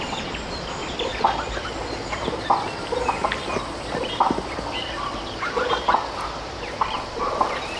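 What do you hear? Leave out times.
Sifakas giving their ground-predator alarm call: a rapid, uneven series of short, sharp calls, warning the group of a predator on the forest floor.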